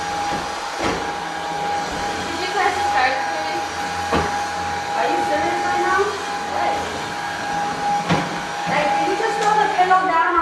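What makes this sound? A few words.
vacuum cleaner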